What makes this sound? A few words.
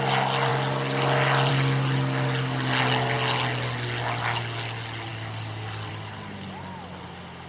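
propeller aircraft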